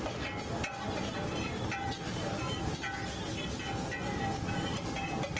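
Metal spatula scraping and tapping across a large flat iron griddle, gathering cooked egg off it, with frequent short metallic scrapes, clinks and brief squeals over a steady sizzle from the hot plate.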